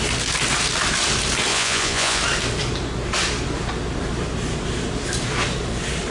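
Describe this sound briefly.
Clear pre-mask application tape being peeled off a vinyl stripe decal on a painted car door.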